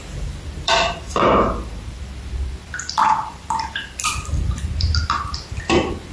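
A small metal spoon stirring fresh yeast into water in a plastic measuring jug, with a series of irregular light taps and clinks against the jug and some swishing of water. The yeast is being dissolved in the water for a dough.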